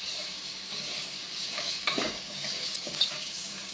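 Chicken, onions and spices sizzling steadily as they fry in a pot, stirred and scraped with a wooden spoon that knocks against the pot a couple of times.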